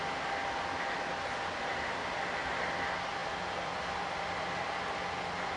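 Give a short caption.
Steady hiss and hum of running machinery, like a blower or fan, with a faint steady whine on top.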